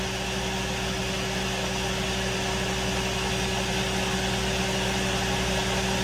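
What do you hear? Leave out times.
Steady electric hum with an even airy whir, like a small motor-driven blower running continuously.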